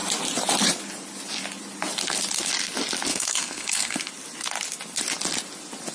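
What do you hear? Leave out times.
A cat wrestling a fur-covered toy mouse on a fabric sofa cover.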